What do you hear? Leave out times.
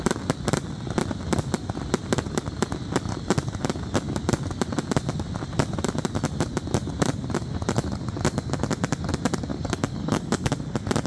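Fireworks display going off without a break.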